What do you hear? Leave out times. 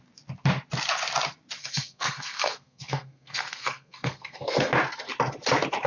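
A cardboard hockey card box being unwrapped and opened by hand and its packs pulled out: a run of irregular rustling and crinkling of plastic wrap and cardboard, in short uneven bursts.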